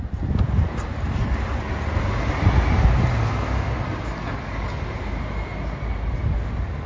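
Rolls-Royce Cullinan SUV driving off, its low running sound mixed with wind buffeting the phone's microphone.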